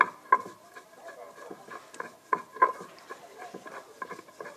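Seeds being crushed on a flat grinding stone with a hand-held stone: scraping and rubbing of stone on stone, broken by a few sharp, loud knocks.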